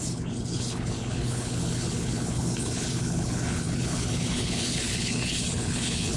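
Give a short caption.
Recirculating dog-bathing system running: a steady pump hum under the hiss of shampoo water spraying and splashing into a soapy coat.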